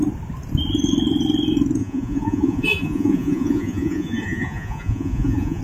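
Motorcycle and car engines running as road traffic crosses the railway tracks, a low fluctuating rumble. A steady high beep lasts about a second, starting about half a second in, and there is a sharp click about two and a half seconds in.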